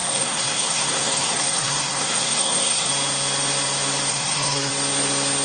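Table saw motor running at a steady pitch: a hum with a thin high whine above it.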